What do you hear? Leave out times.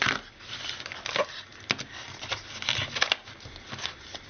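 A hard-to-open cardboard box and plastic packaging being worked open by hand: continual crackling, scraping and rustling, with many small clicks and taps.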